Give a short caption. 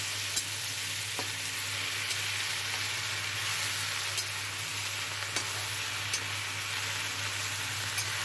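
Vegetables and pui shaak (Malabar spinach) leaves frying in a metal wok with a steady sizzle, with a few short scrapes and clicks of a metal spatula as they are stirred.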